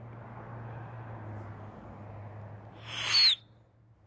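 Steady low hum under a faint rustle of noise, then about three seconds in a short, loud hissing call with a falling whistle in it: a man calling a dog to him.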